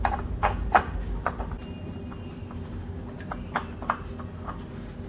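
Light, irregular clicks and taps as a new oil filter is turned by hand onto its threaded mount on a Harley-Davidson Softail engine, over a low steady hum.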